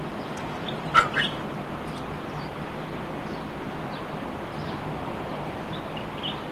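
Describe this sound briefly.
Steady wash of ocean surf and wind.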